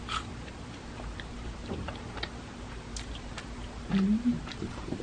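A person chewing a fried cheese ball, with small wet mouth clicks scattered through. There is a short hummed "mm" about four seconds in.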